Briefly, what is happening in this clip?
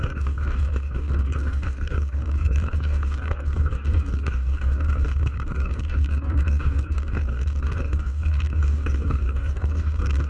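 Steady, loud low rumble of wind and riding noise on an action camera carried on a mountain bike rolling along a rough dirt track.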